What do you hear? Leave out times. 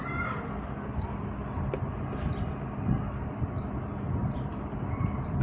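Laptop keyboard keys tapped now and then, faint clicks over a steady low rumble and hum of background noise.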